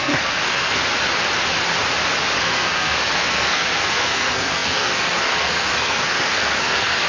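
Steady, even hiss of noise like static or rushing water, holding a constant level with no tune or rhythm in it.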